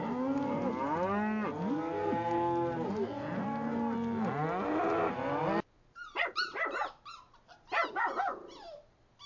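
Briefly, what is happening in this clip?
A run of animal calls. It begins with short chirping calls.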